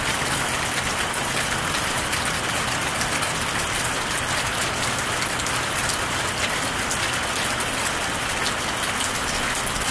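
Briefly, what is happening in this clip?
Steady rain falling on a wet road, an even hiss with many small drop ticks and an occasional louder drip.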